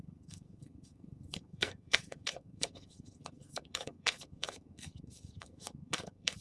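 A tarot deck being shuffled by hand: a run of quick, irregular card clicks and slaps, several a second, starting about a second in.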